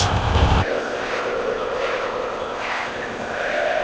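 Stadium crowd of football fans cheering loudly after a goal. The sound cuts off abruptly under a second in, leaving a steadier, quieter crowd din.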